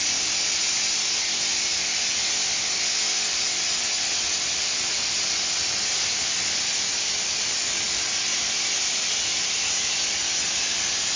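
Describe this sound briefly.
Compressed-air hopper spray gun spraying cork coating onto a wall.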